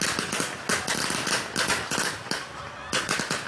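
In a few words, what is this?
fireworks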